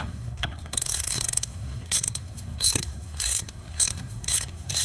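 Hand ratchet with a 22 mm socket clicking in short runs, one run per back-stroke, roughly every half second, as it snugs a brass oil pressure sender adapter into an LS1 V8 block.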